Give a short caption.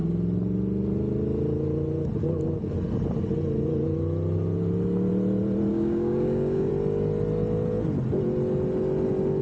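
2015 Yamaha R1's crossplane inline-four engine, heard from a camera on the bike.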